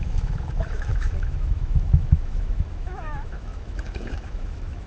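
Muffled underwater sound of a swimming pool picked up by a submerged camera: a steady low rumble of moving water with faint bubbling ticks, and a short warbling sound about three seconds in.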